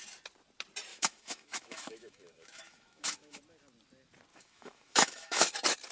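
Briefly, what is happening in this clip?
Irregular knocks and clunks of unexploded ordnance being handled and set down in a dirt pit, with scraping of soil.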